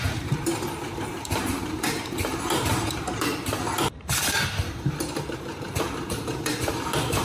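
Automatic jar film-sealing machine running, its conveyor and press mechanism making a steady mechanical noise with frequent clicks and knocks. The sound drops out suddenly for a moment about three and a half seconds in.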